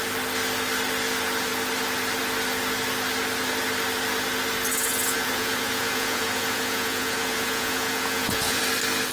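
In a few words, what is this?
soldering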